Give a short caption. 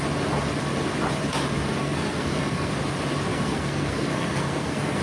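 Indesit IDC8T3 8 kg condenser tumble dryer running: a steady hum of the motor and drum.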